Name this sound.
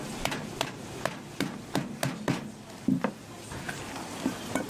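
chopping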